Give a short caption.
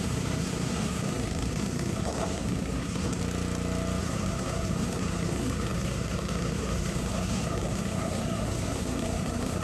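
Gas engine of a Gravely 22-ton log splitter running steadily, driving the hydraulic ram through a big ash round in vertical mode.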